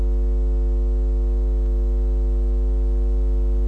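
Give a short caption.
Steady electrical mains hum with a stack of higher overtones and a faint hiss, unchanging throughout, with no other sound.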